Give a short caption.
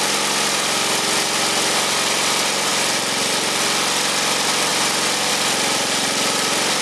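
Yard-Man walk-behind lawn mower's single-cylinder engine running steadily, a good-running engine.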